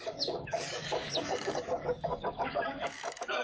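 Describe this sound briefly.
Chickens clucking in quick, busy calls, with thin high peeps from chicks mixed in.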